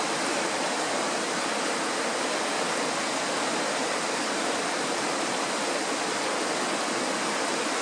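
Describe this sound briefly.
Kirowa Woda, a Tatra mountain stream, running: a steady, even rush of water that holds the same level throughout.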